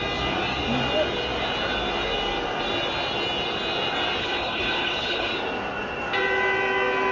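Continuous crowd and street noise. A car horn starts near the end and holds a steady blare.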